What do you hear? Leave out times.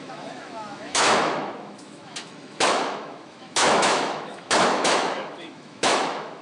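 Semi-automatic pistol firing shot after shot, well over a dozen at uneven spacing, some in quick pairs and triples. Each crack rings out in a long echo inside the indoor range.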